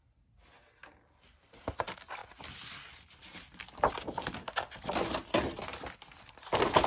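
A new, folded laminated gaming flip-mat being unfolded and handled. The stiff sheet rustles and crackles at its folds, with a few knocks, starting about one and a half seconds in and growing busier toward the end.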